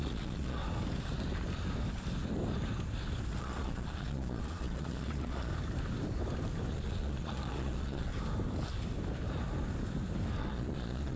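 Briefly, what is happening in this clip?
Steady rush of wind buffeting the microphone on a mountain bike descending fast on a dirt trail, with tyre noise and scattered knocks from the bike over bumps.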